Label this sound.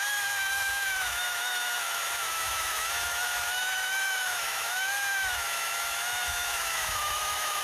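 chainsaw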